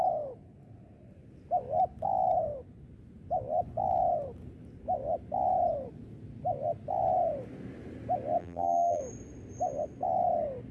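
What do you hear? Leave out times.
Spotted doves cooing over and over: loud, close falling coos in quick pairs with short gaps between, over a steady low rumble.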